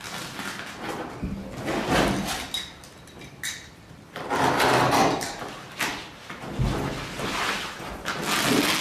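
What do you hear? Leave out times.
Sticky 4-inch window-wrap flashing tape being unrolled, cut into strips and handled.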